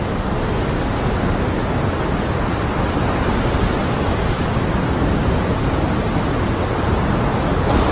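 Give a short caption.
Gale-driven surf: waves crashing and rushing against a rock breakwater in a steady roar of water, with strong wind rumbling on the microphone.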